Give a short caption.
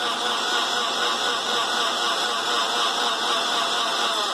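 Electric mixer grinder with a steel jar running steadily at speed, blending a liquid sattu drink.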